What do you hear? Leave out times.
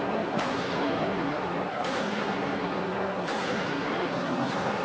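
Hydraulic open-die forging hammer striking a red-hot steel billet.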